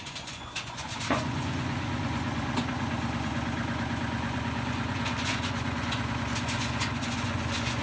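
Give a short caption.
A few clicks and faint rising whines.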